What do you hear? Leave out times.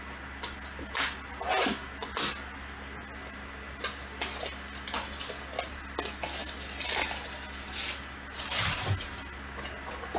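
Plastic shrink wrap being torn and crinkled off a cardboard trading-card box, with the box being handled.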